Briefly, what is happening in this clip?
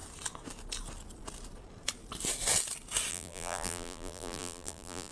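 Biting and chewing refrozen shaved ice, a dense, continuous run of crunches and crackles.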